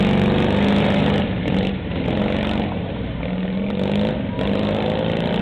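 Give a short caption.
Several racing lawn tractors' small engines running hard around a dirt track, their engine notes rising and falling as they accelerate and pass.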